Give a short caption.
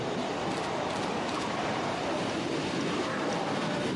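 ČSD class 555.0 steam locomotive 555.0153, a 2-10-0, and its train of coaches rolling past close by: a steady rumble and clatter of wheels on the rails.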